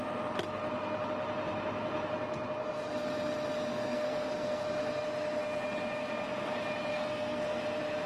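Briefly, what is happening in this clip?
Metal lathe running at a constant speed with a steady whine, its carbide-insert tool turning an aluminium engine spacer.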